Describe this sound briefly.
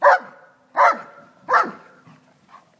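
Dog barking repeatedly at another dog lying on its back while the group mobs it: about two dozen short, sharp barks, some single and some in quick pairs.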